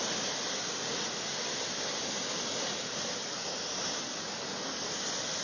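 Floodwater gushing up out of an open storm-sewer manhole in a loud, steady rush of spray. The plugged, overwhelmed storm sewer is under pressure, forcing the muddy water up as a fountain.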